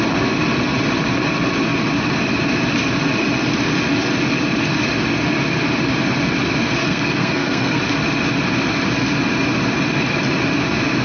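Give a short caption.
A gas stove burning under a lidded wok of soup water makes a steady rushing hum, with a faint constant high whine over it.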